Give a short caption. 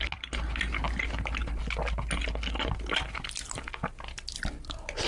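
Close-miked chewing and wet mouth sounds of eating chewy tapioca pearls with milk and cream foam from a spoon, with several louder bursts spread through.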